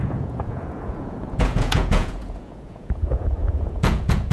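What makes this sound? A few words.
percussive hits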